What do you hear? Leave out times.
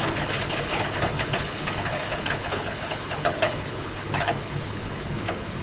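Steady rain.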